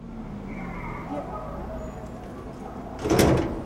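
A door sliding, heard as one short, loud rush about half a second long a little past three seconds in, over a steady street background with faint voices.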